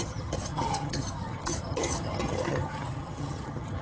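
Metal spoon scraping and clinking against a stainless steel mixing bowl as spicy salad is scooped out of it into a plastic takeaway box, with sharp clinks at irregular intervals.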